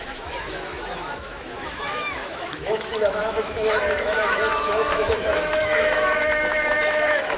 Hauptstr., Oldenburg - Brunnenlauf, preparation for public marathon
preparation for the Brunnenlauf, a public annual marathon, kids run will start soon.
(Sony PCM D50, Primo EM172)
Oldenburg, Germany, 7 June 2015